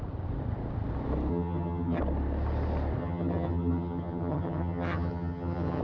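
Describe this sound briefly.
A motor engine running steadily at a fairly constant speed, with wind on the microphone and a few short knocks.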